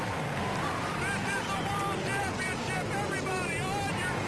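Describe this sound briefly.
Several race car engines running in a low, steady rumble, mixed with indistinct voices of a crowd or announcer.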